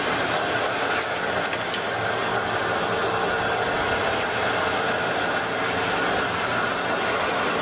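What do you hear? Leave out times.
Lamborghini Countach's V12 engine idling steadily.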